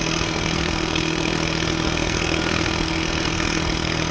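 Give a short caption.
Fordson Dexta tractor's three-cylinder diesel engine running under load at a steady pitch, heard up close from the driver's seat.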